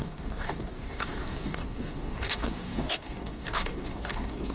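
A bunch of keys jingling and clinking in several sharp, irregular bursts, over the steady low rumble of the vehicle driving a dirt road, heard from inside the cab.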